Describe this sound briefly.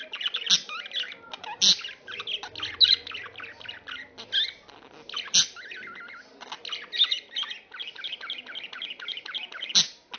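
Male budgerigar warbling.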